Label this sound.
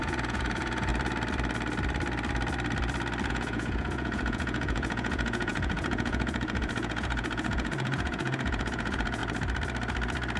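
tractor engine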